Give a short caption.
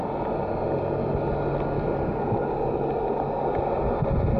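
Muffled underwater rumble and hiss picked up by a submerged camera, dull and without highs.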